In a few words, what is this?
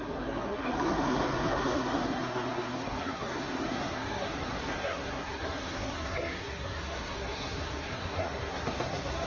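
freight train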